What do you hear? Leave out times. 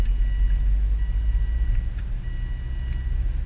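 Car driving, heard from inside the cabin as a steady low rumble of engine and road noise.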